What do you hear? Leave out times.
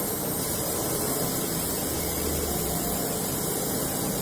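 Oxy-fuel rosebud heating torch burning with a steady hiss as its flame heats a square steel tube for bending.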